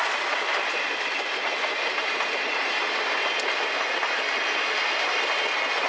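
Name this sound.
steam locomotive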